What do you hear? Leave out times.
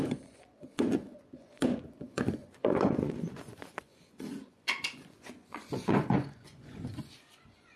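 Repeated sharp knocks and taps on plywood as a chisel is worked into a slot and the cut pieces are knocked together.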